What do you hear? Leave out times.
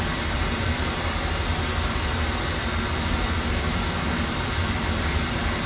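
Pink noise test signal playing steadily through a PA system into an auditorium for room EQ. It is a constant hiss with a strong bass rumble, while the 200 Hz band of the system's graphic EQ is cut.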